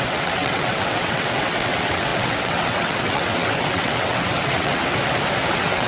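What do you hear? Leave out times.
Steady rush of a fast-flowing mountain river.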